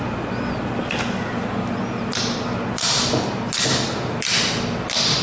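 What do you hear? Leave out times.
Slime being poked and pressed with a finger in a plastic palette, making sharp clicking pops.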